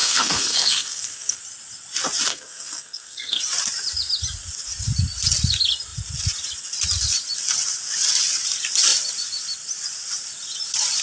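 Dry hill-rice stalks and leaves rustling as the rice panicles are cut by hand with a small harvesting blade, with sharp snipping clicks every second or two.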